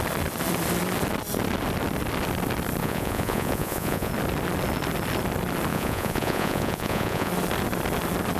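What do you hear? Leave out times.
DJI Phantom 2 quadcopter's motors and propellers buzzing loudly, heard from the camera mounted on the drone, with wind noise on the microphone.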